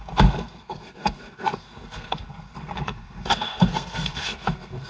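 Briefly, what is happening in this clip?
Hands handling and clipping plastic interior trim around a rearview mirror: a long run of irregular plastic clicks, taps and rubbing.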